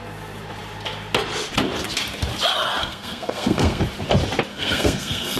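Steady low hum, then from about a second and a half in a rapid, irregular run of knocks and bangs.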